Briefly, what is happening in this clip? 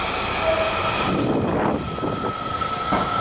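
Midosuji Line subway train moving along the platform.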